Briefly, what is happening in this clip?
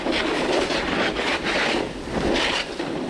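Wind rushing over the camera microphone during a fast run down a ski slope.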